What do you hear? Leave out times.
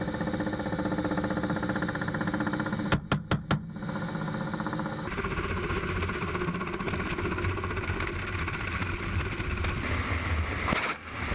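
Kamov Ka-52 attack helicopter in flight: the steady noise of its coaxial rotors and turbine engines, changing abruptly several times, with a steady whine during the stretch heard from inside the cockpit.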